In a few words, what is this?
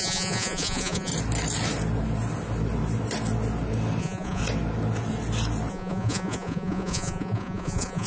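paper handling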